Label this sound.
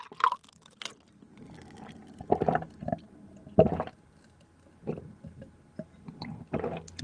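pouring liquid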